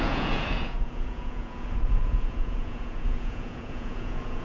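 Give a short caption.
Airbus A321neo's Pratt & Whitney geared turbofans spooling up for takeoff.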